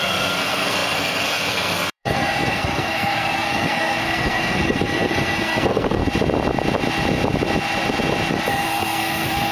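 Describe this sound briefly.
Krone BiG X 1100 forage harvester chopping maize: a loud, steady drone of its V12 diesel engine and crop-processing gear.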